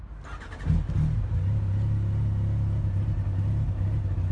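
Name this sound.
motorcycle engine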